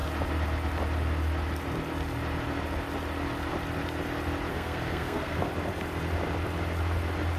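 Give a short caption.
Yamaha R15 V2's single-cylinder engine running steadily at cruising speed, with wind and road noise, inside a road tunnel.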